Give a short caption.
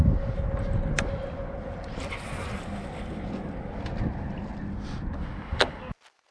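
Wind buffeting the microphone as a steady low rumble, with a few sharp clicks and steps on dry, stony dirt.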